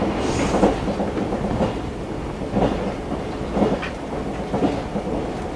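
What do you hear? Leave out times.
A JR 381 series electric train running at speed, heard from inside the passenger car.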